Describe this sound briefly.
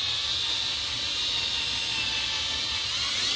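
Milwaukee cordless drill spinning a hard foam polishing pad against a black plastic motorcycle mirror housing to polish out scratches, its motor whining steadily.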